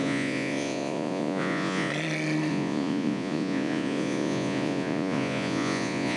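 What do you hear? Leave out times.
Engines of several vintage racing cars running hard as they pass one after another, their notes overlapping and sliding up and down in pitch.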